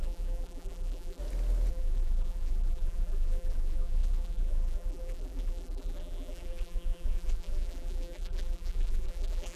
Blednik, Sasino, Polska - forest ambience
forest ambience. a heavy truck rumble nearby (mainly between 0:30 - 1:30). water drops swept from trees onto ground. cuckoo singing. (roland r-07)